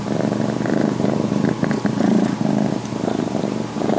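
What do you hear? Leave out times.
Kitten purring faintly, with a rhythmic rise and fall.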